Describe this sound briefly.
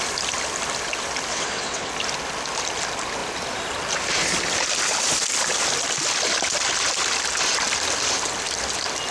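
Shallow river flowing steadily.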